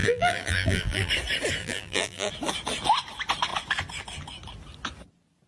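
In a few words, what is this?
laughter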